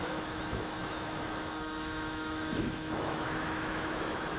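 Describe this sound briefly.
Electric motor and propeller of a Bixler 3 RC plane running steadily in flight, heard on board as a constant whine with wind rushing over the airframe.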